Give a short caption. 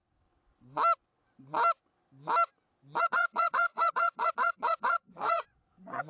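Canada goose honking: loud single honks.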